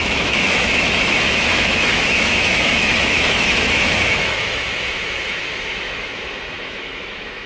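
N700-series Shinkansen bullet train passing at high speed: a loud, steady rushing noise that holds for about four and a half seconds while the cars go by, then fades away as the train recedes.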